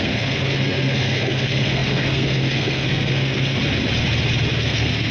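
Steady rain falling on a car, a constant hiss, with the car's engine running underneath as a low, steady hum.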